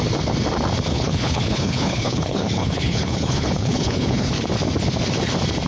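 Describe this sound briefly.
Steady wind rush buffeting the microphone on a moving motorcycle, mixed with the motorcycle running at riding speed.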